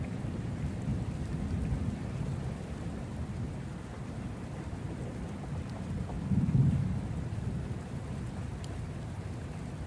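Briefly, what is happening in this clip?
Heavy rain pouring steadily, with low rolling thunder swelling up several times.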